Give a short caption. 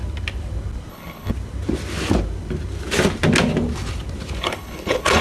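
Hands handling plastic Copic Sketch markers and their packaging: scattered clicks and taps of the marker barrels and caps, with rustling and crinkling of a clear plastic sleeve.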